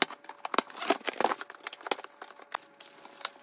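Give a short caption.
Cardboard boxes being cut open and handled: scissors snipping packing tape, and cardboard and plastic wrap rustling, scraping and clicking.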